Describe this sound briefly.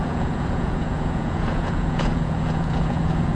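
Car driving at low speed, heard from inside the cabin: steady engine and tyre noise.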